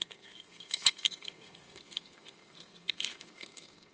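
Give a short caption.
Small metal tool clicking and scraping against a die-cast metal toy roller while it is being taken apart, with scattered sharp metallic clinks. There are two longer bouts of scraping and rattling.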